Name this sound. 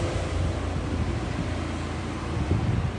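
rumble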